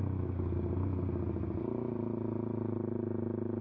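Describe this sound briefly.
Honda CBR150R's single-cylinder four-stroke engine running through an aftermarket Daytona X Proliner short exhaust under way. It holds a fairly steady note while cruising.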